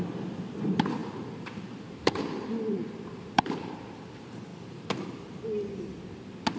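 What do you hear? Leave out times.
A long tennis rally.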